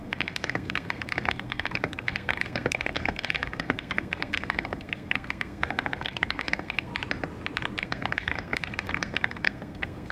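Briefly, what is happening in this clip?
Fast, continuous typing on a KBD67 Lite mechanical keyboard with lubed KTT Kang White linear switches, a polycarbonate plate and plate and case foam: a rapid stream of key clacks broken by a few short pauses.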